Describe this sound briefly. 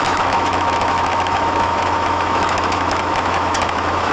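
Vehicle driving along a gravel road, heard from inside the cab: a steady engine hum under the constant rush of tyres on gravel.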